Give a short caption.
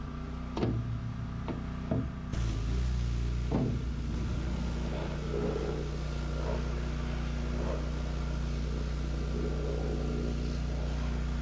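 Gas pressure washer's engine running steadily.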